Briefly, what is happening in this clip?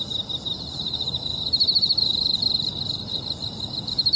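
A summer-night insect chorus in grass.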